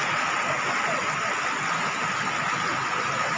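Steady rushing of water flowing over a rocky stream bed at a waterfall, with a thin, steady high tone alongside.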